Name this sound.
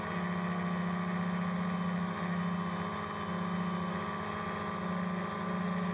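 drone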